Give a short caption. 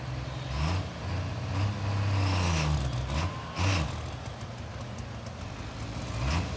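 Diesel pickup truck engine idling steadily.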